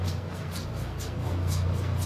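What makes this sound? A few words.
hair washing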